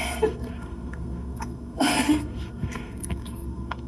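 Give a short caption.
Dog gnawing on a rubber chew toy, with a few short, breathy bursts.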